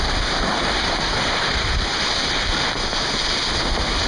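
Skis sliding over packed snow in a steady hiss while skiing downhill, with wind rushing on the microphone.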